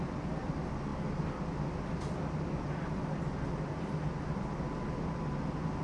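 New Orleans Canal Street streetcar running along its track: a steady low noise of its motors and wheels on the rails.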